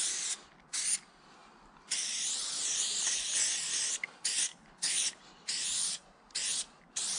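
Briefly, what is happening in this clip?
Aerosol spray paint can hissing as paint is sprayed, in on-off bursts.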